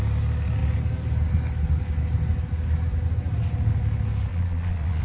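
A low, steady rumble with a faint steady hum above it.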